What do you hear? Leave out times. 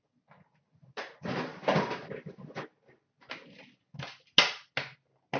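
Hockey-card boxes, tins and packaging being handled: a string of irregular thunks, taps and rustles.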